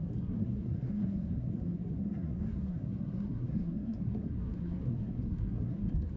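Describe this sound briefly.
A motorboat engine droning steadily.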